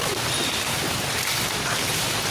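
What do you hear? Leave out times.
Steady outdoor background hiss with scattered faint clicks and rustles.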